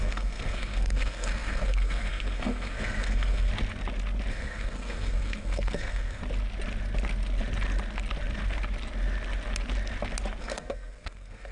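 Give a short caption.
Mountain bike rolling downhill over loose stony gravel: tyres crunching on stones, the bike and its camera mount rattling, with many small clicks and knocks over a steady low rumble.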